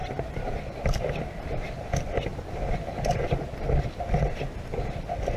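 Footsteps crunching on a gravel road at a walking pace, about two steps a second.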